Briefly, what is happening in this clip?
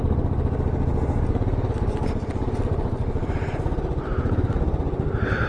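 Motorcycle engine running steadily while riding at road speed, heard close up from the bike.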